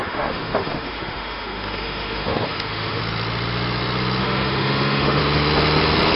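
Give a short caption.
Wind buffeting a camera mounted on the outside of a moving car, with road and tyre roar.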